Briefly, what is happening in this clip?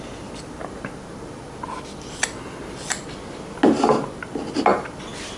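Handling and opening a ration food packet: scattered small clicks and crinkles.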